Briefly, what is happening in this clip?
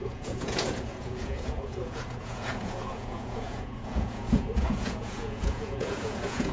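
Handling of a cardboard box and its packaging while a basketball is taken out: scattered knocks and rustles.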